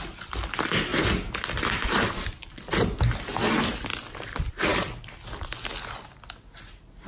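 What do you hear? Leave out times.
Hands squeezing, pressing and folding a large mass of glossy slime mixed with clay, giving dense, irregular crackles and squishes, with a few short pauses between squeezes.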